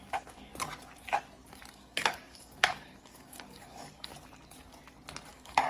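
Cooking utensils knocking and clinking against a pot of curry: about six short, irregular knocks, with a pause of a couple of seconds before the last one.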